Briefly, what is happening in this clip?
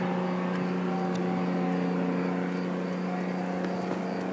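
1996 Ford Thunderbird's V6 exhaust, running through open side pipes with no catalytic converter or muffler.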